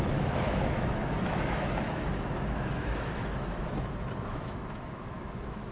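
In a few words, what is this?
car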